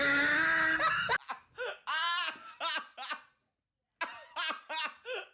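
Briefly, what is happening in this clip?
A woman laughing hard in repeated loud bursts of open-mouthed belly laughter.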